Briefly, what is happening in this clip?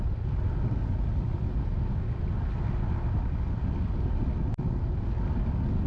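Steady low rumble of wind buffeting the microphone of a bike-mounted action camera as the bicycle rolls along.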